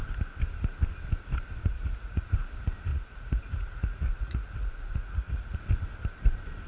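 Wind buffeting the microphone in irregular low thumps, with a faint steady high hum underneath.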